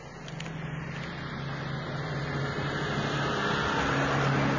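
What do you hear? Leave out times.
Off-road vehicle's engine running steadily as it drives along a rutted forest track.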